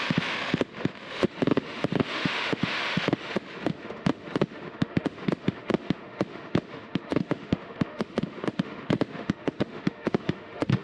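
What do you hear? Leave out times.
A consumer 1.4G firework cake firing.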